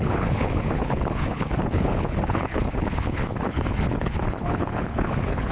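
Wind buffeting the microphone of a moving open-sided vehicle, over engine and road noise. It starts abruptly a moment in, after a brief silence.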